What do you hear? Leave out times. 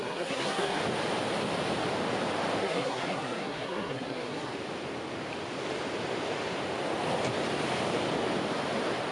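Ocean surf washing onto the shore, swelling and fading with each wave.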